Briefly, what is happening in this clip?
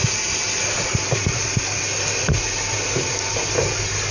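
Water running into a bathtub: a steady rushing hiss that slowly grows louder.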